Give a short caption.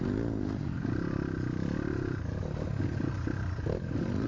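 Crossfire RM250 dirt bike engine running while being ridden, its pitch rising and falling continually with the throttle.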